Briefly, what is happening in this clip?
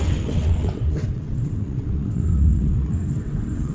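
Rustling and crinkling of paper packing as a sneaker is handled and the stuffing is pulled from it.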